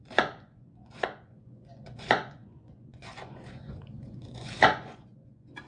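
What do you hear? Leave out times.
Kitchen knife chopping a peeled pineapple spear into chunks on a plastic cutting board.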